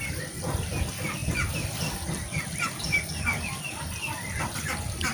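Small birds chirping over and over, short downward-slurred notes, over a low rumble.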